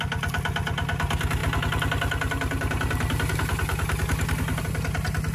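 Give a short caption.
Kubota ZT155 walking tractor's single-cylinder diesel engine running steadily under load while pulling a plow through dry soil.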